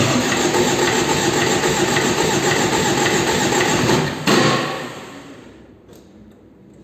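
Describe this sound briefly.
Cummins diesel engine being started.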